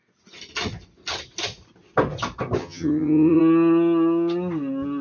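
A boy humming a long, low, steady drone for about three seconds with a slight dip in pitch near the end: a mouth-made engine noise. Before it come a handful of sharp clicks and knocks.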